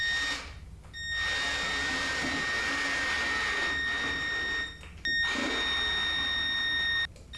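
Cordless drill driving screws into the pre-drilled holes of a reptile rack's side panel, its motor whining steadily. It runs three times: briefly, then for about four seconds, then about two, with short pauses between, and starts again near the end.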